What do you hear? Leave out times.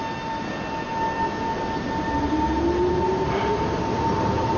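SMRT C151 metro train pulling out of the station.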